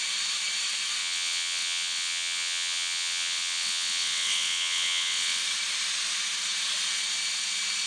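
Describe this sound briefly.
Portable band saw running with a high whine and cutting through a steel bracket.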